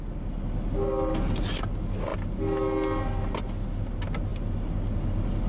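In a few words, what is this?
train horn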